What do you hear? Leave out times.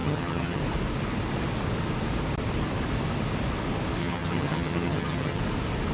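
Waterfall.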